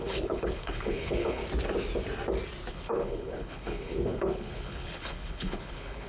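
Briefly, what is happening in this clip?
A flat metal bar being set and shifted in the jaws of a bench vise: a string of metal-on-metal clinks and knocks with a short ring.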